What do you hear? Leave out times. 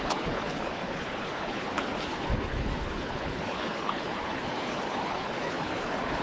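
Steady rush of whitewater in a river rapid, with wind rumbling on the microphone and a couple of briefly louder surges of water noise.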